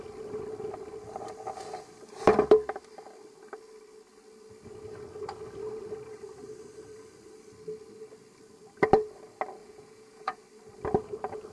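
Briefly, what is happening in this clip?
Underwater sound picked up through a video camera's waterproof housing on a scuba dive: a steady hum with many irregular sharp clicks and knocks, some in quick runs, and patches of low rumble in between.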